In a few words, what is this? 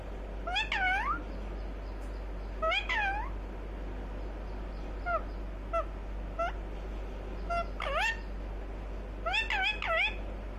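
parrot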